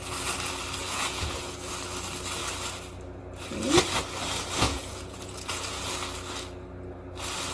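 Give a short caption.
Plastic-wrapped clothing packages crinkling and rustling as they are handled and pulled out of a cardboard box, with several sharp crackles.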